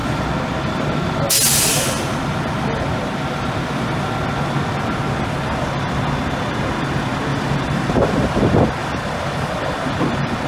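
Fire engine's diesel engine running steadily, with a sudden sharp hiss of its air brakes about one and a half seconds in. A couple of brief louder sounds come about eight seconds in.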